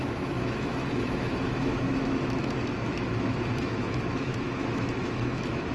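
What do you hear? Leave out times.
HO-scale model freight train rolling past on its track: a steady mechanical hum of the running train and the wheels of the hopper wagons, with faint light clicks.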